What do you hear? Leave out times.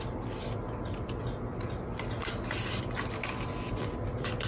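A sheet of origami paper being folded in half and creased by hand: faint rustling with a few soft crackles.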